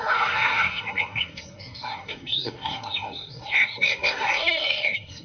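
Oriental magpie-robin singing: a fast, varied run of whistled notes that slide up and down, mixed with sharp chirps.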